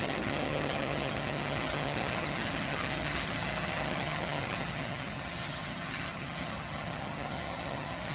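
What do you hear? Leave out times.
A freight train rolling past close by: steel wheels on the rails making a loud, steady rumble with a run of clicks.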